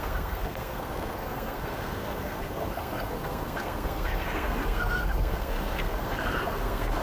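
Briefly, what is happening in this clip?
A flock of birds calling in many short bursts, heaviest in two spells, over a steady low rumble.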